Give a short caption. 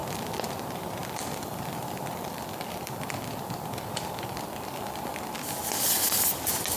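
Several zipper pulls with fabric handling between them, two of the pulls long.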